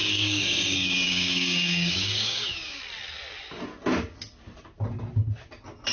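DeWalt cordless angle grinder cutting into a furnace gas valve to free its copper motors, a loud steady grinding with sparks. About two and a half seconds in it comes off the metal and winds down, then the metal valve knocks and clatters several times as it is handled and set down.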